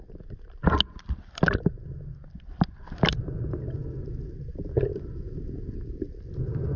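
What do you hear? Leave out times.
Knocks and clicks of gear being handled.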